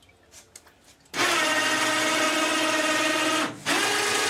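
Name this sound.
electric hoist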